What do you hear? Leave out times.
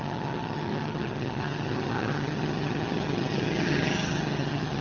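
Kiha 183 diesel railcar approaching along the platform track.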